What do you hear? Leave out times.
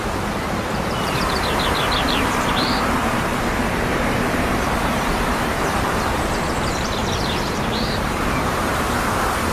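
Steady outdoor background noise, the hum of distant traffic and wind.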